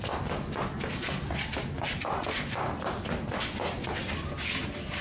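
Quick, irregular scuffing footsteps on concrete, several a second, from flip-flops and a dog's paws moving about together.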